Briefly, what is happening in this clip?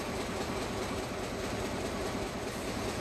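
Flexo printer folder gluer running in production.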